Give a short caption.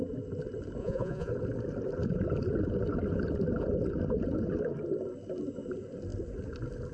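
Scuba divers breathing through their regulators underwater.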